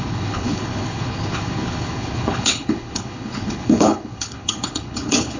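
Scattered sharp clicks and small metallic taps as fine tweezers, a circlip and the camera's metal top plate are worked on by hand. The loudest comes about three and a half seconds in, a click followed by a duller knock as the camera body is handled, then several lighter ticks.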